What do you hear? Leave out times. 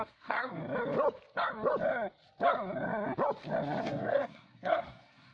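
Dogs barking excitedly in a rapid string of barks.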